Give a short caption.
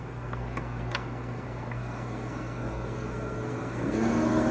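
Single-serve pod coffee maker running.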